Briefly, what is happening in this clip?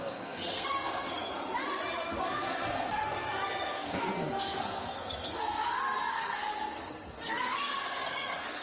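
Basketball bouncing on a hardwood gym floor during live play, with players and spectators calling out throughout, all echoing in a large gym.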